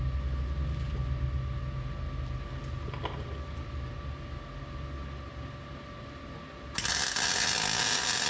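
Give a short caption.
MIG welding a steel bracket.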